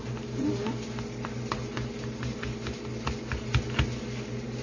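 A knife cutting into a baked apple crumble in a metal cake pan: a run of small, irregular clicks and crunches as the blade breaks through the crisp topping and taps against the pan.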